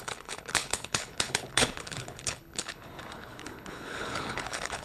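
Plastic packaging crinkling and crackling as it is handled: a quick run of sharp crackles over the first couple of seconds, then softer rustling.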